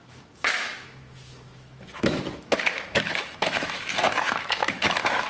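Dry cereal and peanuts rattling and crunching as a spatula stirs them in a plastic bowl: a dense run of sharp clicks and crackles starting about one and a half seconds in, after a brief rushing noise about half a second in.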